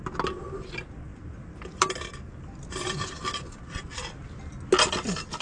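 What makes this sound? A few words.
kitchenware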